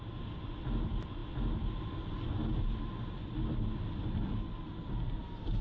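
Steady low rumble of a moving car heard from inside the cabin: engine and tyre noise on the highway picked up by the dashcam, with a faint thin whine. The sound starts abruptly right at the beginning.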